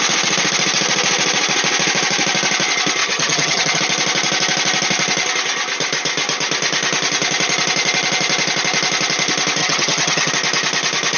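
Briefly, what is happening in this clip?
Home-built single-cylinder four-stroke model gasoline engine (Brian Rupnow's vertical IC design.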